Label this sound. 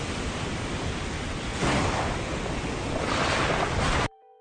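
storm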